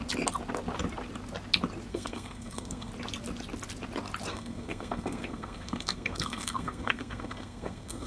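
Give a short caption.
Close-miked chewing of rice and curry eaten by hand: many small irregular mouth clicks and bites, with a faint steady hum underneath.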